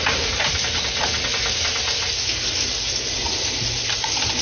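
Pork frying in a pan: a steady sizzling hiss with scattered small pops.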